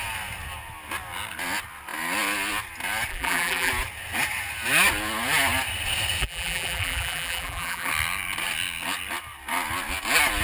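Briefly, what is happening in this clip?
Honda CR125 two-stroke motocross bike riding the track, its engine revving up and down over and over with the pitch repeatedly rising and falling.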